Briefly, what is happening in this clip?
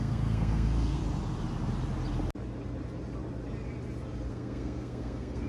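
Street ambience with a motor vehicle passing.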